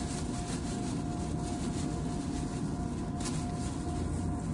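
Thin plastic disposable gloves crinkling as they are pulled onto the hands, with one sharper crackle about three and a half seconds in, over a steady low background hum.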